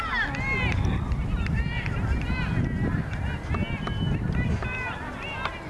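Distant shouting voices carrying across an open field: short, repeated calls with no clear words, over a low rumble of wind on the microphone.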